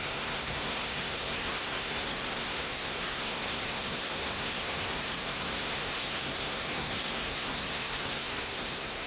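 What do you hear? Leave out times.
Small mountain waterfall cascading over rocks into a pool, heard up close as a steady, dense rush of water.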